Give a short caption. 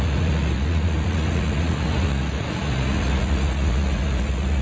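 Cessna 400 Corvallis's Continental TSIO-550 turbocharged six-cylinder engine and propeller heard from inside the cabin, a steady loud drone.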